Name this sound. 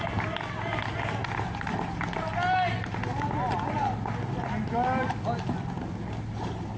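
voices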